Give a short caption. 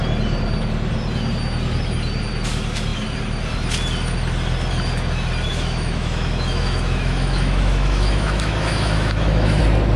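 Dongfeng diesel log truck's engine running low and steady as the heavily loaded truck crawls down a rutted dirt track, growing louder as it comes close.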